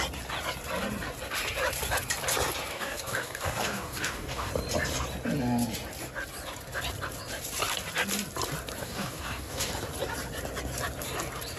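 Jindo dogs playing roughly on dirt ground: scuffling, sniffing and panting, with a couple of short, low whines.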